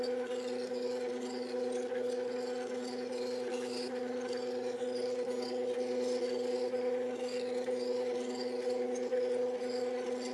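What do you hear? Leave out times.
Two stepper motors driving an Etch-A-Sketch's knobs through pulleys and belts while it draws a pattern, a steady buzzing whine with a strong low hum that starts abruptly and holds level throughout, with a rough rasping noise over it.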